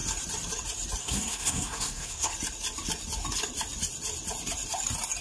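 Hand wire whisk beating a liquid mix of egg yolks, sugar and cream in a stainless steel saucepan: a fast, steady scraping and ticking of the wires against the metal pan. It stops just before the end.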